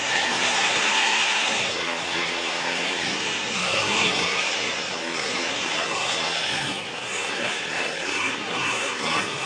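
Buzzing small engines of a mini pit bike and mini quads running and revving, their pitch dipping and climbing several times.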